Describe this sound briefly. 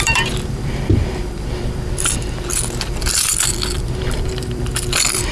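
A bass being handled at the side of a boat: short clicks and rattles of the crankbait and its treble hooks as the fish thrashes and is unhooked.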